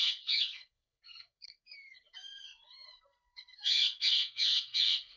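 Indian ringneck parakeets calling during mating: a harsh screeching burst at the start, a few thin whistled gliding notes in the middle, then four loud harsh screeches in quick succession near the end.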